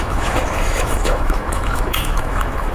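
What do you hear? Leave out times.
Close-miked chewing of spicy instant noodles, with many short, sharp, irregular wet mouth clicks.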